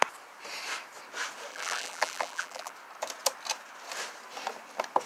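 Hands working on plastic engine-bay parts: rustling with scattered sharp clicks and taps, the sharpest about a quarter second in.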